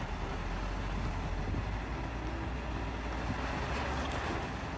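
Caterpillar 352F hydraulic excavator's diesel engine running under load as it digs and loads soil into a dump truck: a steady low rumble with a noisy haze over it.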